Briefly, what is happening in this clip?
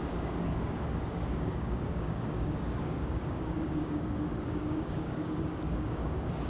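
Steady city street noise: the low rumble of traffic and vehicles.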